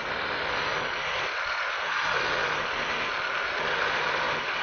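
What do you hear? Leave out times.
Milling machine running with an end mill side-cutting an aluminium block, conventional milling, a tenth of an inch per pass: a steady cutting noise over the spindle motor.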